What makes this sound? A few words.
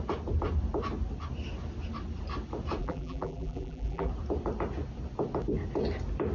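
dog tail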